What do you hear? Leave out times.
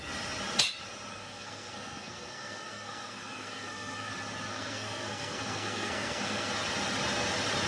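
Metal lathe running with a transmission countershaft chucked in it: a steady machine hum and whine that grows gradually louder.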